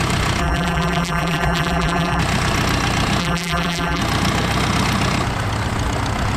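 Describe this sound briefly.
Vintage tractor engines, a Fordson Major and a grey Ferguson, running steadily as they pull mounted ploughs. The clips are joined end to end, so the engine note changes abruptly several times.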